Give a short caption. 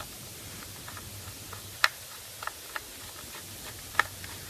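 Light, sharp clicks and ticks from a small screwdriver driving screws back into the plastic bottom panel of a Dell XPS M1210 laptop. They come irregularly, about eight in all, over a near-silent background.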